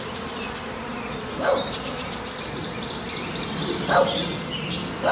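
Honeybees buzzing in a steady, many-winged hum around an open hive and bee package, with a few short louder moments about one and a half, four, and five seconds in.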